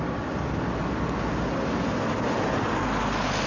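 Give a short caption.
Street traffic noise on a wet road.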